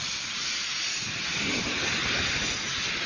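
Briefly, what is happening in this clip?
LMS Jubilee class 4-6-0 steam locomotive 45596 moving slowly with its cylinder drain cocks open, steam hissing out loudly and steadily as condensed water is cleared from the cylinders.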